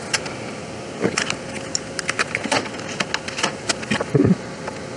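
Scattered light clicks and taps of a printed circuit board and small parts being handled and set down on a desk, the sharpest click about two and a half seconds in and a short cluster of taps near the end.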